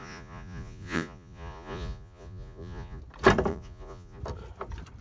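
Metal clunks and knocks from a rusty steering knuckle and hub being shifted by hand to seat the lower ball joint pin, with light clatter between them and the loudest knock about three and a half seconds in.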